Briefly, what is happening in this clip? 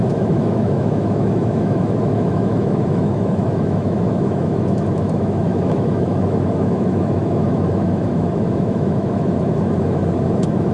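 Steady cabin noise of a jet airliner on approach, heard beside the wing: a deep rumble of turbofan engine and airflow.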